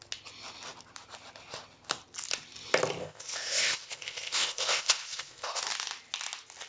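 Paper padding and packing tape on a parcel being cut with a pocket knife and torn away by hand: irregular tearing and crinkling rustles, with one sharp snap about two and a half seconds in.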